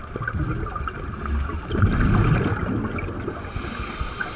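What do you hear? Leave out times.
Scuba breathing heard underwater through a camera housing.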